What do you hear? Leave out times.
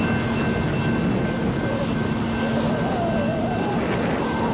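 A fire hose stream spraying water onto a burning load of scrap metal in open-top railcars: a steady rushing noise over the constant hum of an engine running.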